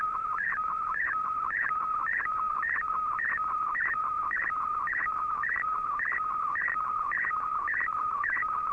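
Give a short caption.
Shortwave radio picture transmission decoded by Fldigi.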